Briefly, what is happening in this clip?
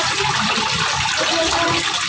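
Water trickling steadily down a stone water-wall fountain and splashing into a small pond basin.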